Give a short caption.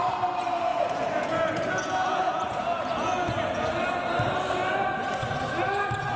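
Live basketball game sound in a large gym: a basketball bouncing on the hardwood court, with players' voices calling out over each other throughout.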